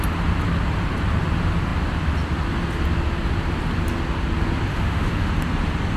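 Steady city street traffic noise: a continuous low rumble of vehicles with an even hiss over it, and no single event standing out.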